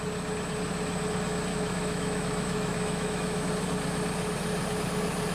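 Tractor engine idling steadily, with a steady high whine over the low hum, while hydraulics swing the square baler's tongue.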